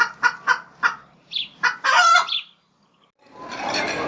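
Chicken clucking in a run of short calls, then a rooster crowing once about two seconds in.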